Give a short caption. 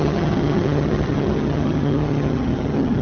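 A vehicle engine running steadily.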